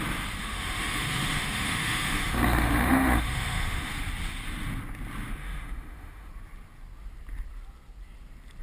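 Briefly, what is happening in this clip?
Skis hissing and sliding over snow during a downhill run, with wind rushing over the microphone.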